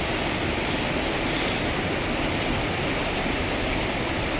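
Fast mountain stream rushing over boulders in small white-water cascades, a steady even rush of water.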